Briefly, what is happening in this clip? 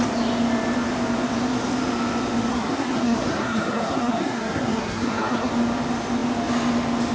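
Railway station ambience under a large roof: a steady low hum over a wash of background noise, with a few faint distant voices and small ticks.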